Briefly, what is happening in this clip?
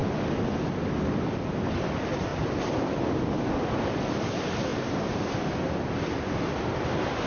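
Ocean surf and wind rushing steadily at a lava ocean entry, with wind buffeting the microphone.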